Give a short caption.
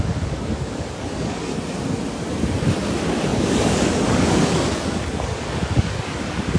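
Small surf breaking and washing up a sand beach, a steady hiss of water.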